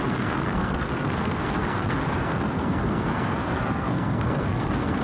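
Wind buffeting the microphone on a moving ship's deck: a loud, steady rumble with no let-up.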